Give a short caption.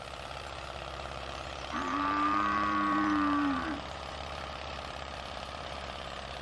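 Cattle mooing.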